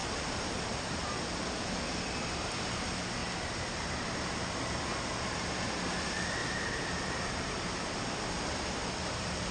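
Steady rush of water from an indoor water park's falls and splashing features, with faint distant voices in the mix.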